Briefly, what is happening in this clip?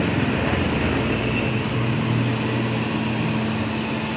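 Steady hum and hiss around a gas-fired egg-waffle iron.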